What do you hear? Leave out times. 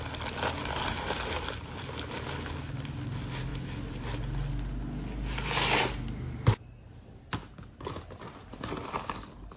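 Packaging crinkling and small handling clicks.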